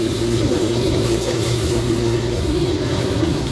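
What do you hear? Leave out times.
A hydraulic scrap metal baler's power unit, electric motors driving hydraulic pumps, running with a steady machine hum.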